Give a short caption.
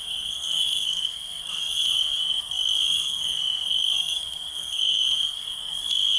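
Night ambience of crickets chirping: a steady high trill.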